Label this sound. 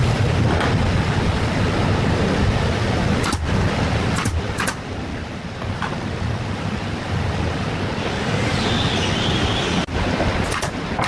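woodworking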